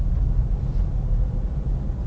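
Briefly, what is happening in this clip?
Steady low rumble of a car driving along a rough, broken road, engine and tyre noise without speech.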